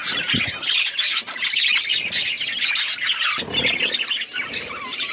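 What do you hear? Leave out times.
A group of budgerigars chattering and chirping continuously, a dense mix of overlapping high chirps and squawks.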